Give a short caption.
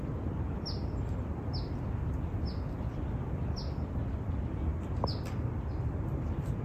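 A bird chirping over and over.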